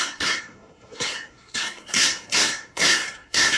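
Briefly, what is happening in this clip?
Electric jigsaw cutting a curved line through a pine board.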